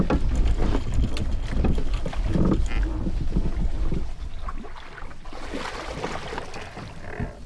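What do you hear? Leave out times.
Wind rumbling over the microphone, with scattered knocks and clunks from a kayak being handled and moved.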